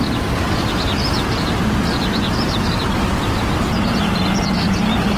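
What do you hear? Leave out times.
Outdoor ambience: small birds chirping again and again, high and quick, over a steady background hiss.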